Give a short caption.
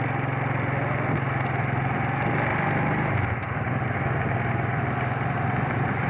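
A few footsteps and small clicks.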